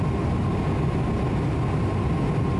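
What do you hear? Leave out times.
Steady cabin noise inside a large four-engine airliner on its descent: the drone of the engines and rushing air, heard from a window seat.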